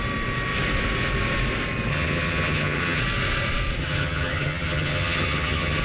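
Wind buffeting the camera's microphone in flight, with a paragliding variometer sounding a steady tone. Near the end the vario switches to short beeps that rise in pitch, its signal that the glider is climbing in lift.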